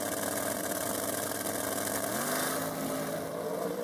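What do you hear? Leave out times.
Door-slammer drag car's engine at full power. It starts as a loud, rough crackle.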